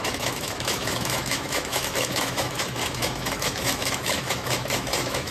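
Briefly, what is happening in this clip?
Honeycomb kraft paper cushioning machine running as expanded paper feeds out of its slot, a rapid, even clicking over a low motor hum.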